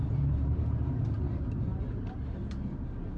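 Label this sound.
bus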